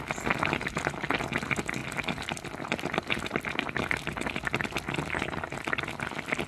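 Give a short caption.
Fish and vegetables simmering in a pan of sauce: a steady, dense bubbling crackle.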